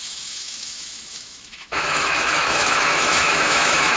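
A faint hiss of a hand-held firework dying away. About two seconds in, a ground fountain firework's loud, steady hissing spray of sparks cuts in abruptly.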